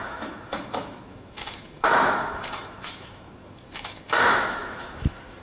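Sharp knocks of a tool against the nails of a wooden crucifix as they are worked loose to take the figure down. There are three strikes a little over two seconds apart, each echoing long in a stone church, with a few small clicks between.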